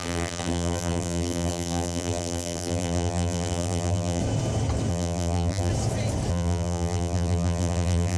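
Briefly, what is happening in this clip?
Jet airliner engines heard from inside the passenger cabin during the takeoff roll.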